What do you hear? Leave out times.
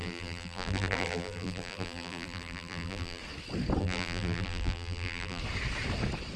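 Yeti SB150 mountain bike ridden over a dirt trail: wind buffets the microphone over a steady tyre rumble, with frequent knocks and rattles as the bike hits bumps.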